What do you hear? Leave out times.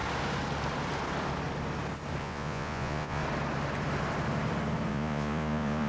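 Steady running noise of a moving vehicle heard from inside.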